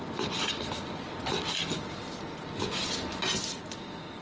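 Kitchen knife cutting raw chicken breast into small dice on a cutting board, the blade knocking hard on the board about six times at uneven intervals.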